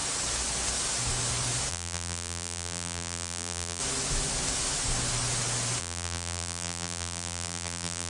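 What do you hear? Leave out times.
Steady hiss of television static with a low hum underneath.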